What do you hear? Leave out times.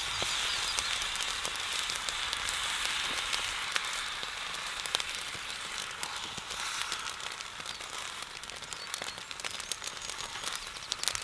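An outdoor cooking fire crackling and hissing, with sharp pops scattered throughout.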